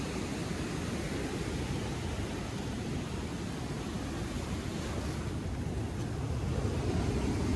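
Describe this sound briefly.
Ocean surf.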